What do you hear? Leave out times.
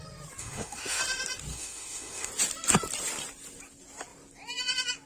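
Goats bleating, four short quavering calls.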